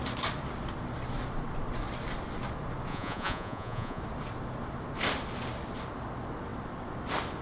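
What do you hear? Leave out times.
Dry banana leaves and frond debris crackling and rustling in irregular bursts as they are cut, pulled away and trodden on.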